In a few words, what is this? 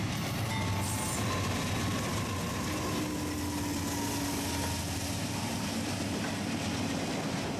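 freight train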